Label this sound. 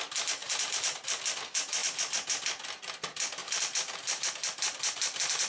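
typewriter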